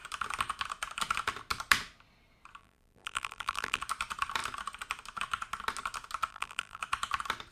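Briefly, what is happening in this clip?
Fast typing on a Durgod Taurus K320 tenkeyless mechanical keyboard with Cherry MX Speed Silver linear switches: dense runs of rapid key clacks, broken by a few short pauses.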